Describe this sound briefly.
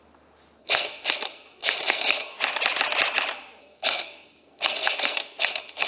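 M4-style airsoft rifle firing, mostly in short rapid bursts of snapping shots.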